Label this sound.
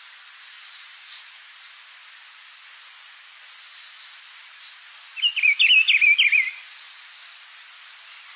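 peppershrike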